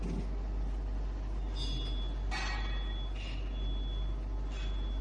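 Hydraulic rubber vacuum compression molding press running as its molds move in and close: a steady low machine hum, with four or five short hisses about halfway through. The sound cuts off abruptly near the end.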